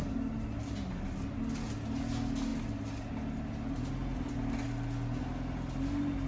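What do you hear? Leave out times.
Alexander Dennis Enviro200 single-decker bus heard from inside the passenger saloon: the diesel engine runs under a constant low rumble, its note rising and falling several times as the bus accelerates and eases off. A few short knocks and rattles come from the body.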